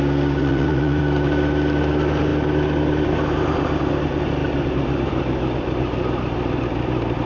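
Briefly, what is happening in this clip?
Yamaha YZF 1000cc inline-four motorcycle engine running at steady cruising speed, heard from the rider's seat with wind and road noise.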